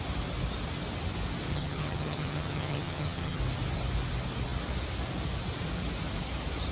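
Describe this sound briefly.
Steady rainfall, an even soft hiss of drops falling on foliage and the ground.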